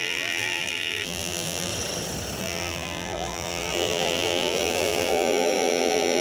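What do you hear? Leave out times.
Taigen Panther 1/16 RC tank driving over rough ground: electric drive motors whining through metal gearboxes, with metal tracks rattling. The whine changes and cuts in and out several times as the tank drives, stops and turns.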